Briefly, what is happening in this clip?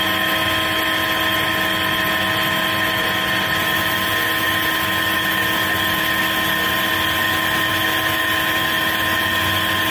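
Mazak CNC lathe turning a crankshaft: a steady machining whine of spindle and cut, holding several fixed pitches over a hiss.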